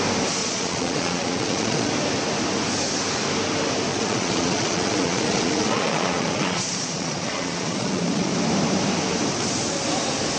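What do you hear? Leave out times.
Compressed-air paint spray guns in a steel-drum spray booth, hissing steadily over machinery noise.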